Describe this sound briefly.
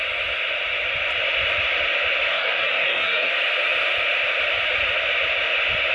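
CB radio receiver hiss from the set's speaker with the squelch open: steady static on an empty channel, with no station answering the call just put out.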